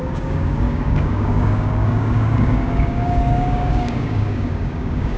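Honda Civic EK hatchback's engine heard from inside the cabin while driving. Its pitch rises steadily as the car accelerates, then drops off about four seconds in.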